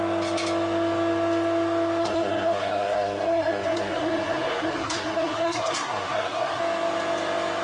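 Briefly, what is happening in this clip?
Electric 220 V cable winch motor running steadily with an even hum, hauling a freight elevator platform up on its rope and pulley. A few faint ticks sound now and then.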